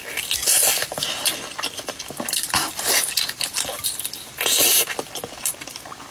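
Close-miked eating sounds: biting, tearing and wet chewing of a large sauce-coated sausage, with louder bites about every two seconds.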